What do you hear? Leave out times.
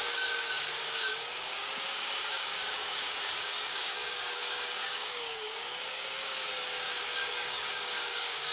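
Angle grinder with a grinding wheel grinding steel, the motor's whine dipping each time the wheel is pressed into the work and rising again as it eases off.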